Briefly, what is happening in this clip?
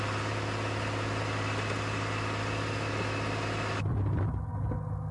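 Bombardier BR-160 snowcat engine running steadily with a strong low hum while the machine pushes snow with its blade.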